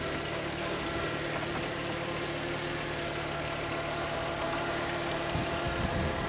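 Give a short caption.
John Deere 1026R sub-compact tractor's three-cylinder diesel engine running steadily while it pulls an arena groomer through sand.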